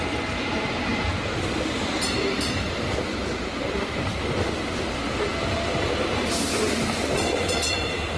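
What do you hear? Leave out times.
DART light rail trains running through a track junction.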